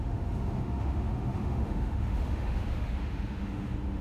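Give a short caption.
Car driving, heard from inside the cabin: steady engine hum and road rumble.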